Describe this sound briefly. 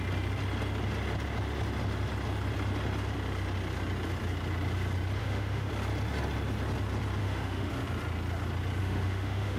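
Steers mooing: four calls in quick succession, each rising and falling in pitch.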